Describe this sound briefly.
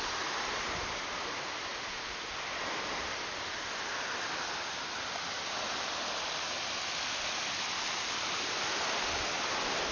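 Steady rush of a 100-metre waterfall falling into its pool, with water running over the rocks below.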